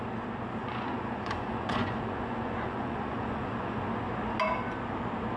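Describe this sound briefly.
A few light clicks and knocks.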